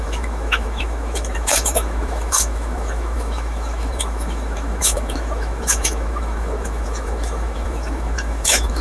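Crisp pani puri shells cracking and crunching: about eight short, sharp crackles at uneven intervals, the loudest about one and a half and two and a half seconds in and near the end.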